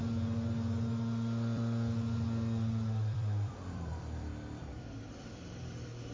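Compact tractor's diesel engine running steadily at a high, even speed. A little under three and a half seconds in its pitch slides down and it drops sharply in level, then runs on rougher and lower, fading toward the end.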